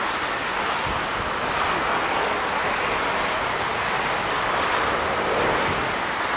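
Four-engine Airbus A340-500 airliner's jet engines running as it rolls along the runway: a steady, even rush of jet noise.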